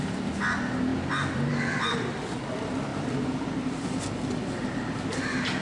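Crows cawing: three short calls in quick succession about half a second in, and another near the end.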